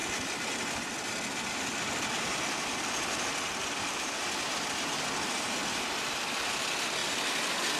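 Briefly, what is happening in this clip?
A small homemade chain-driven rail cart (draisine) running along the track, its wheels clattering steadily on the rails.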